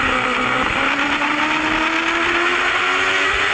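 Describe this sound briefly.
A superbike's engine at racing revs, heard from an onboard camera over rushing wind noise.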